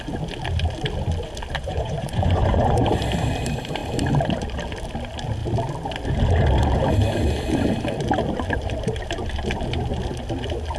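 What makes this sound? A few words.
underwater bubbles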